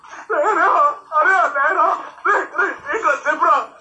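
Film soundtrack dialogue: a voice crying out in distress, pleading and sobbing, with a high, wavering pitch in short broken phrases.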